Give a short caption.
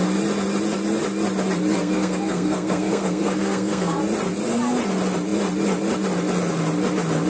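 Countertop blender running on a thick, heavy mix of fresh corn kernels with coconut milk and butter.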